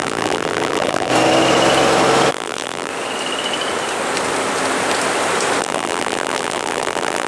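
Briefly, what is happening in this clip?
Fast-running floodwater, a steady rushing hiss.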